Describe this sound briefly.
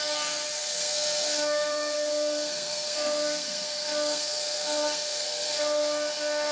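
CNC router spindle running with a steady high whine and the hiss of the bit cutting wood as it carves a relief pattern into a wooden door panel. A lower hum starts and stops repeatedly over the whine.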